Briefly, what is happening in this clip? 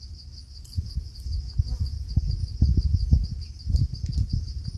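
Insects trilling steadily in a high-pitched, rapidly pulsing chorus.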